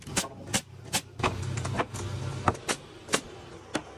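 Pneumatic framing nailer firing nails into wooden studs: about eight sharp, irregularly spaced shots.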